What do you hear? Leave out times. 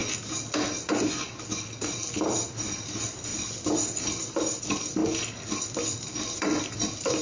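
A utensil stirring and scraping against a steel pan as onion, garlic, ginger and whole spices are sautéed.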